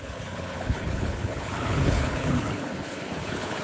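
Ford Endeavour SUV's diesel engine pulling hard through deep wet mud, its tyres churning and splashing mud and water. It grows louder, peaking about two seconds in.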